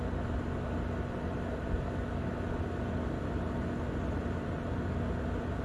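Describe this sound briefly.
Southwest Airlines Boeing 737 jet airliner on approach to land.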